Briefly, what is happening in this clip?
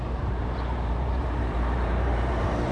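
Steady road-traffic noise with a low motor-vehicle hum, heard while cycling beside a road, slowly getting louder.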